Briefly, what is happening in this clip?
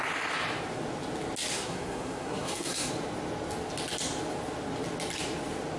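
Irregular small metallic clicks of 10mm cartridges being handled and pressed into a pistol magazine.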